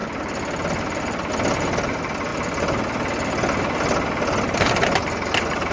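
Ford 3600 tractor's three-cylinder diesel engine running steadily at low revs as the tractor creeps forward in first gear. A little under five seconds in, and again near the end, come sharp cracks: the plastic shell of a cheap motorcycle helmet breaking under the rear tyre.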